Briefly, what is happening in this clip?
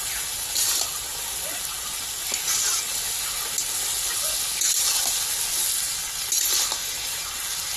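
Puishak (Malabar spinach) stems and leaves sizzling in a kadhai, with a spatula scraping and clicking against the pan as the greens are stirred.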